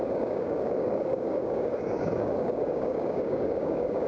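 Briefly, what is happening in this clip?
Steady in-flight noise of a Raptor 1600 FPV electric model plane as picked up by its onboard GoPro Hero 3 in its housing: a muffled, even rush of airflow and propulsion noise, with a few faint brief hisses.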